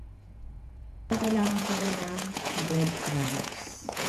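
Plastic packaging crinkling as it is handled. It starts suddenly about a second in, after a quiet start.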